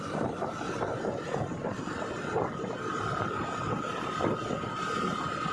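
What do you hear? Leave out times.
Steady road noise of a two-wheeler on the move at speed: engine and rushing air.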